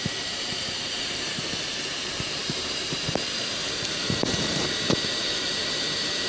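Steady hiss from a running planted aquarium, with three short sharp clicks about three and a half, four and a half and five seconds in, the middle one the loudest.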